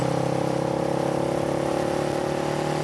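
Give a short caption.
A light motorcycle's engine running at a steady speed.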